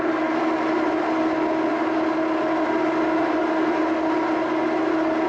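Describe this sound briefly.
Steady machinery drone from a BC Ferries Salish-class ferry: one strong unwavering tone with several fainter higher tones above it, holding constant throughout.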